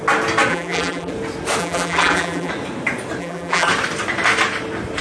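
Intermittent knocks and clatters of tools and building materials during work on a wooden railing, about six short hits, over a faint steady hum.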